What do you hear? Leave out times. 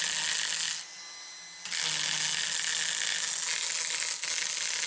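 Proxxon power carver with a small chisel tip cutting short grass strokes into basswood.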